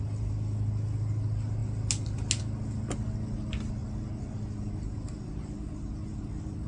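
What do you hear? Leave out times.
Steady low hum with a few scattered light clicks and taps from small items being picked up off a table.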